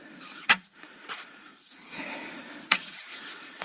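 Steel cable snare being handled and paid out over snow: rustling and crunching, with two sharp clicks about half a second in and about two and a half seconds in.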